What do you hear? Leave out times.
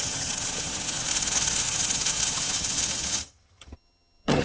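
Welding arc crackling and sizzling over a faint steady hum, in three runs broken by short silences.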